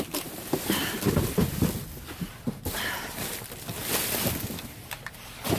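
Loose plastic wrap and cardboard boxes rustling and crinkling as a reach-extender grabber tool digs through them in a dumpster, with irregular clicks and knocks.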